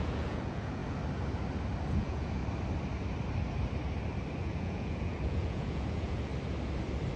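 Steady rushing roar of Niagara Falls' falling water, with wind rumbling on the microphone.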